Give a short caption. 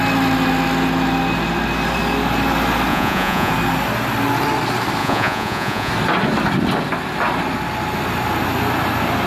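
Liebherr R930 crawler excavator working: its diesel engine runs steadily under load while the hydraulics whine and rise and fall in pitch as the boom, arm and bucket move.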